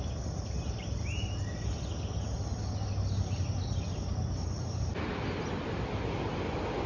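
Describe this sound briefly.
Outdoor ambience.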